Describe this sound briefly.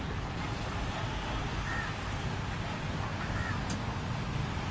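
Steady low background rumble at an outdoor charging station by a road.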